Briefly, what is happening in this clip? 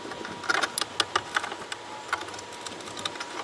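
Hands working on wiring at the amplifier rack, making irregular light clicks, taps and rustles.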